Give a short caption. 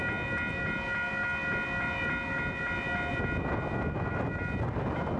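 Railroad crossing bell ringing steadily while strong wind buffets the microphone. A locomotive horn sounds two long blasts over it.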